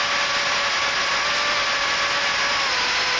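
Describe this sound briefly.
Brushless motors and propellers of a micro FPV quadcopter whining in flight, the pitch rising and falling with the throttle over a steady rushing hiss, heard from the quad's onboard camera.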